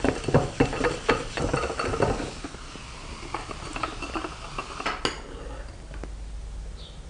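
Small whisk clicking and scraping rapidly against a glass tumbler as Coke is whisked thick with thickener powder, for about the first two and a half seconds. Then only a few light ticks and a single sharp clink about five seconds in.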